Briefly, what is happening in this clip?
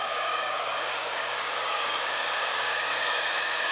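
Handheld hair dryer running on its cool setting, a steady rush of air blown across wet fluid acrylic paint on a canvas.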